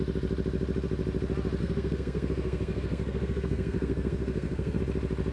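Motorcycle engines idling steadily, a fast, even pulsing over a low hum.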